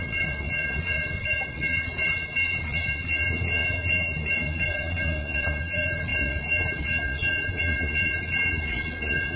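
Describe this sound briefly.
Loaded coal hopper cars of a freight train rolling by with a steady low rumble, and a steady high-pitched ringing tone held over it.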